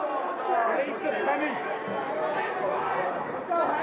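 Several voices shouting and calling over one another during a live rugby match.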